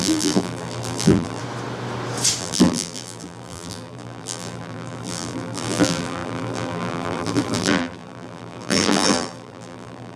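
Chef's knife slicing an onion on a plastic cutting board: short separate knocks of the blade meeting the board, spaced about a second apart. A louder clatter near the end as the knife is set down.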